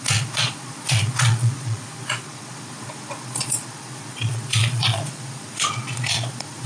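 Computer keyboard keystrokes: short sharp taps in irregular runs of two or three with pauses between, as numbers are typed into spreadsheet cells.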